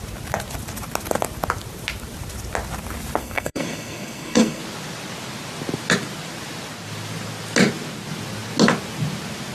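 A cockatoo crunching food in its beak, heard as small scattered clicks, then a few louder single taps about a second or more apart.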